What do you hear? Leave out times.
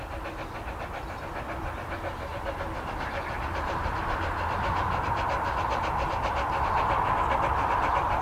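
Narrow-gauge steam locomotive Sir Haydn (Talyllyn No. 3, an 0-4-2 saddle tank) working a train of coaches on 2 ft 3 in track.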